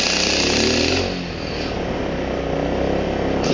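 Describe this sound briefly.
Small Yardworks 1000 W generator running while an electric impact wrench plugged into it is triggered in three bursts.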